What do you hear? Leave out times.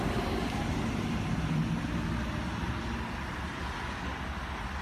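Oscar (H-set) double-deck electric train pulling away from the platform.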